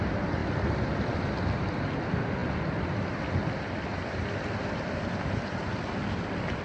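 Steady rushing outdoor noise with one sharp click near the end.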